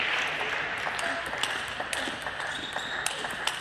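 Table tennis rally: the ball clicks sharply off the rackets and the table in quick, irregular succession.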